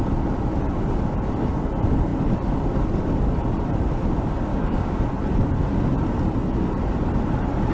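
Steady road noise heard from inside a car cruising at highway speed: a constant rumble of tyres and engine.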